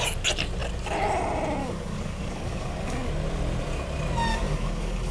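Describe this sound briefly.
Puppies growling and yapping in play while being handled, with many short sharp clicks throughout.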